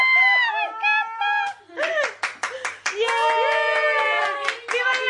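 Women's high-pitched excited cries and squeals, with quick hand clapping about one and a half seconds in and again near the end.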